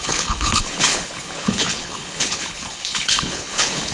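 Footsteps crunching over dead leaves and loose rubble, uneven and close, with a sharper click a little past three seconds in.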